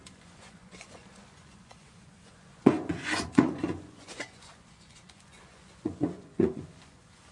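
Pieces of firewood knocking against the steel firebox of a wood-burning tent stove as they are fed in by hand through its round door: a cluster of sharp knocks about three seconds in, and two more a little after six seconds.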